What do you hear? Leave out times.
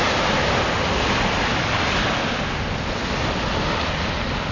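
Small waves breaking and washing over a pebble beach, with wind on the microphone.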